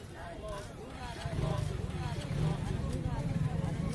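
Several people talking over one another, and from about one and a half seconds in, a motor vehicle engine comes in and runs steadily underneath the voices.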